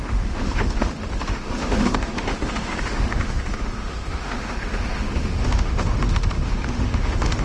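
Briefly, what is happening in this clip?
E-bike descending a rough, rocky downhill trail: steady wind rush on the microphone over a low rumble, with constant clattering and rattling as the bike and tyres pound over rocks and ruts.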